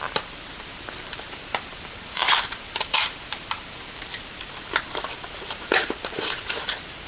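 Sealed trading-card packs handled between the hands: scattered light clicks and a brief crinkle of wrapper, with the sharpest clicks about three and five and a half seconds in.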